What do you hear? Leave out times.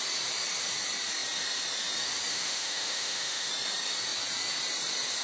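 Esky Co-Comanche coaxial electric RC helicopter spooling up.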